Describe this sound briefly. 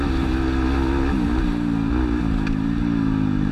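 Motocross dirt bike engine recorded on board, revving hard and falling back again and again as the rider accelerates, shifts and rolls off for corners.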